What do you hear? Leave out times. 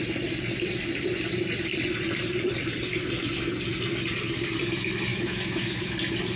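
Steady bubbling, running water in an aerated catfish hatching tank, over a low steady hum.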